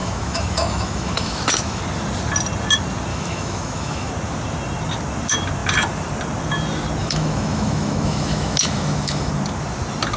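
Scattered sharp metal clicks and clinks as a steel hitch pin and the top link are worked into the top-link bracket of a Mahindra Max26XLT's three-point hitch, about eight in all, the loudest about five and about eight and a half seconds in.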